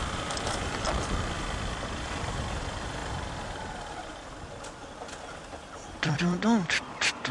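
Motorcycle engine running with wind and road noise while riding, growing gradually quieter as the bike eases off toward a stop. A voice is heard briefly near the end.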